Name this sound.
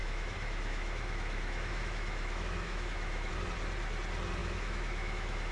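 car engine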